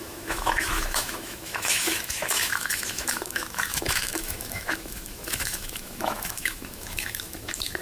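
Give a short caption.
A person eating close to the microphone: chewing and biting mouthfuls of mutton curry, rice and puri.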